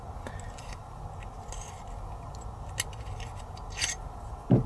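Small steel multi-tool scraping and clicking against an AR-15 bolt carrier as it is turned to scrape carbon buildup off a ledge: faint scrapes and light ticks, with a couple of low knocks near the end.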